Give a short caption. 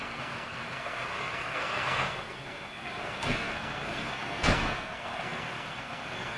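Fire engines' diesel engines running steadily at idle.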